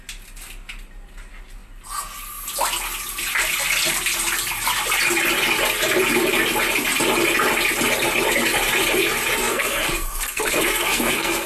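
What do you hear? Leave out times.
Soft squelching of shampoo lather being worked through long wet hair by hand.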